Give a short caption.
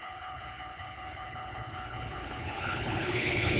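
Dutch level-crossing bells ringing with a fast, steady repeat while a GTW diesel multiple unit approaches.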